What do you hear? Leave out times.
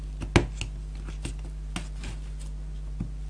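Thin wooden puzzle pieces being handled and pressed together: scattered light clicks and taps.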